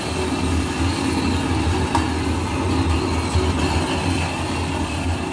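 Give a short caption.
High-pressure washer spraying.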